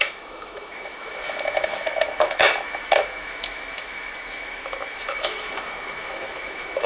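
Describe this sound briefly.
Mechanical clicks and clacks from the control lever and dial of a Singer 533 sewing machine being moved by hand between settings, with the motor off.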